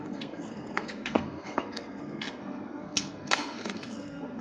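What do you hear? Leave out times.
Steel spoon scraping and clinking against a stainless steel mixer jar as dry ground chutney is spooned out.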